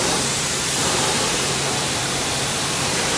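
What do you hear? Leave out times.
High-pressure rinse spray from a D&S self-serve car wash wand hitting a car's body and washing off the foam.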